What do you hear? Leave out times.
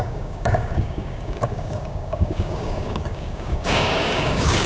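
Handling and fitting together the metal frame parts of a Creality CR-6 SE 3D printer kit: scattered knocks and clicks of the aluminium gantry against the printer base.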